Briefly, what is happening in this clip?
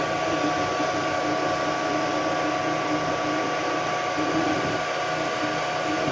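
Creality Ender 3 V2 3D printer printing at a set speed of 300: its fans hum steadily with a hiss, while the stepper motors whine in short tones that keep jumping in pitch as the print head and bed change direction and speed.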